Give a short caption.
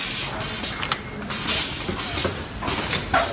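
Bag-on-valve aerosol filling machine running its cycle.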